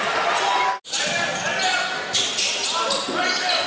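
Basketball game sound in an indoor gym: a ball bouncing and court noise, with voices in the hall. The sound cuts out for an instant about a second in, then resumes.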